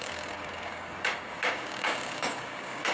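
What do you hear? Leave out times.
Construction-site ambience.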